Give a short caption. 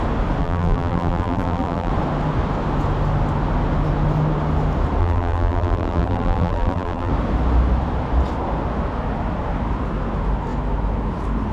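Street traffic noise: a continuous rumble of passing vehicles.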